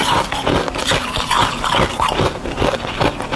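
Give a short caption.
Hard ice being bitten and chewed close to a clip-on microphone: a dense, continuous run of sharp crunches and cracks as the ice breaks between the teeth, with occasional brief squeaks.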